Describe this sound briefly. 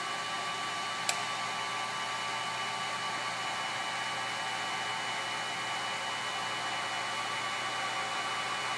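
Microweily TY-1660S 16" x 60" gap-bed lathe running under power.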